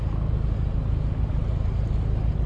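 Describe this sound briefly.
Steady wind buffeting the microphone as a constant low rumble, with choppy water washing against the jetty rocks.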